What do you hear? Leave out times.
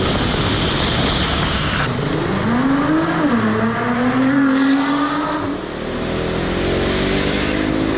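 Nissan GT-R's twin-turbo V6, breathing through an Fi aftermarket exhaust, accelerating hard in repeated bursts. Its note climbs in pitch through each gear and drops back at the shifts, several times over.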